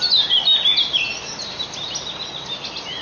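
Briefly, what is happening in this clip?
European goldfinch singing.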